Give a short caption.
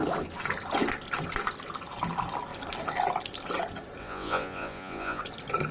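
Cloth towel rustling and rubbing as a wet hedgehog is patted dry, with scattered soft clicks and crackles.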